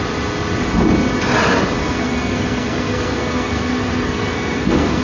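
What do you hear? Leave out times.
Automatic horizontal baler for coconut fibre running with a steady machine hum.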